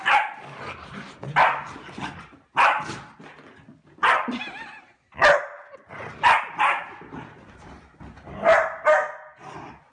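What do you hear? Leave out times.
Dog barking repeatedly in play.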